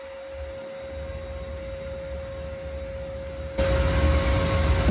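Electric motor running with a steady whine, jumping suddenly louder about four seconds in.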